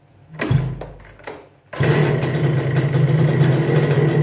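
Suzuki Satria single-cylinder two-stroke motorcycle engine being started: two short bursts as it is turned over, then it catches about two seconds in and runs steadily. The engine has just been rebuilt to cure a noisy-running complaint.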